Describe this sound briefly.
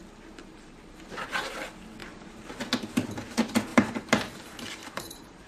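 A cat pawing and clawing at a cardboard box: a series of irregular scratches, taps and knocks.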